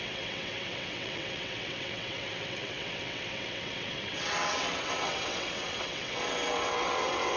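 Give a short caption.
Table saw running steadily with a thin whine, a Forrest Woodworker blade raised well above the work.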